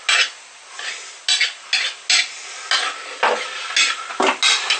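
A kitchen knife scraping around the rim of an enamel pie dish as it trims off the overhanging pastry, in a run of short strokes at about two a second.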